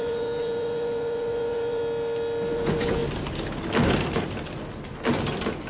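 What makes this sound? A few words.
vehicle door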